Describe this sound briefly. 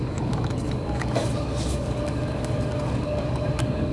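Running noise inside an Odakyu limited express train on the move: a steady rumble of wheels on rail, with a few sharp clicks spread through it.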